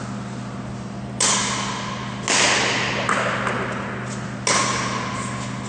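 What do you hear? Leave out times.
Badminton rackets hitting a shuttlecock back and forth in a rally.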